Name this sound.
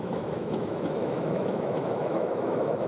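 train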